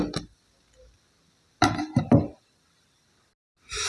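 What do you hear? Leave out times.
Knife cutting through kinetic sand.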